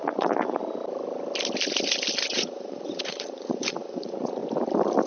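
Muddy pool water being scooped and flung out by hand: several short bursts of splashing and sloshing, over a steady faint hum.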